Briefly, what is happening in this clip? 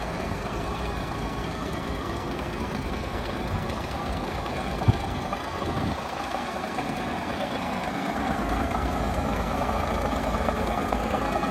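DAF XF106 tractor unit's Paccar 460 bhp Euro 6 diesel engine idling steadily.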